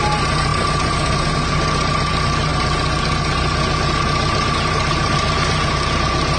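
A steady engine hum with a constant high-pitched whine.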